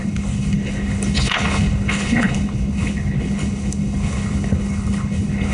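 Pencil scratching across paper as a drawing is traced onto a copper plate underneath, over a steady low hum. A brief, louder sharp sound comes a little under one and a half seconds in.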